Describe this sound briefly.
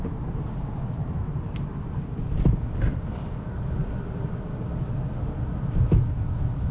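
Wind and ride rumble on a bicycle-mounted GoPro while riding, a steady low buffeting with a few small clicks and rattles.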